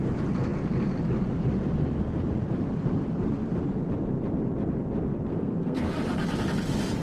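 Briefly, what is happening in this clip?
A steady, loud low rumbling noise with no clear rhythm or pitch.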